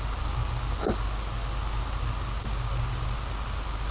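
Two short clicks of a computer mouse against near silence, the first about a second in and a fainter one a second and a half later, advancing a presentation slide.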